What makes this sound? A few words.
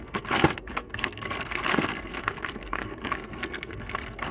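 foil wrapper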